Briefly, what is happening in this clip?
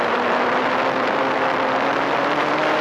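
Electric motor and propeller of an FPV Raptor model plane running steadily in flight: a steady hum over the rush of air past the onboard camera.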